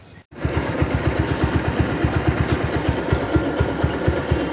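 An engine idling with a rapid, even pulse, starting about half a second in.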